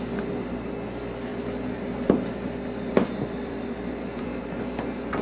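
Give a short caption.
Wooden rolling pin rolling out puff pastry on a stainless-steel counter, with four sharp knocks of the pin against the steel, over a steady background hum.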